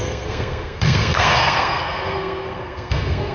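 Basketball sounds in an echoing gym. About a second after a jump shot there is a loud bang with a ringing tail as the ball strikes the hoop, then the ball bounces on the wooden floor near the end. Short high sneaker squeaks come in between.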